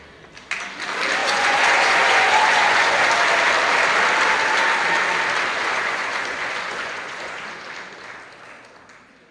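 Audience applauding, swelling about a second in and fading away near the end. A single sharp click comes just before the applause starts.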